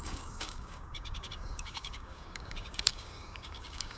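Spod rod being cast out: a quick run of light ticks as the line pays off the fixed-spool reel, over steady wind buffeting the microphone.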